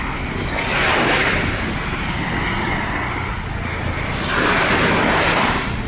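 Sea waves breaking on the shore: two washes of surf swell and fade about four seconds apart, over a steady low rumble of wind on the microphone.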